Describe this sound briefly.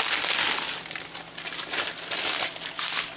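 Plastic courier bag and bubble wrap crinkling and rustling in irregular bursts as they are torn open and handled by hand.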